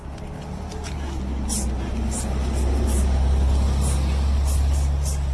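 A city bus passing on the nearby road: a low engine rumble that swells, loudest about three and a half seconds in, then eases off.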